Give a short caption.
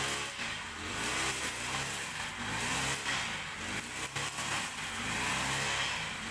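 Petrol brush cutter engine running under load.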